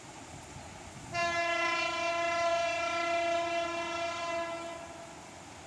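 Diesel locomotive air horn on the approaching Lalmoni Express sounding one long blast. A softer horn tone swells to full loudness about a second in, holds for a few seconds, then fades, and a fresh blast begins right at the end.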